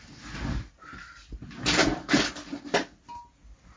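Handling noise from a handheld camera moved close over a porcelain toilet bowl: soft rubbing and shuffling, then a quick cluster of knocks and clatter about two to three seconds in.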